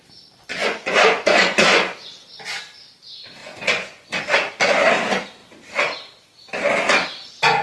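A hand tool scraping over a plastered wall in repeated short strokes, with brief pauses between them.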